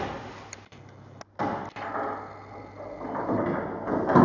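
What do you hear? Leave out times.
Irregular knocks and thuds of wood being handled.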